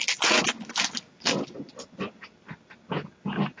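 Foil trading-card pack wrapper crinkling in the hands in a quick cluster of crackles, then a few faint ticks and rustles of cards being handled.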